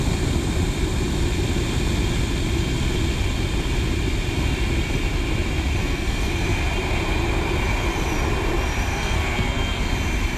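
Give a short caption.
Steady rush of airstream and jet engine noise aboard a Blue Angels F/A-18 Hornet in formation flight, picked up by a camera mounted on the outside of the jet.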